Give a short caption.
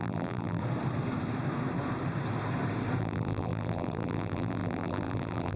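A boat's engine running steadily with a low hum, under a rumble of wind on the microphone and the rush of water, heard from aboard the moving boat.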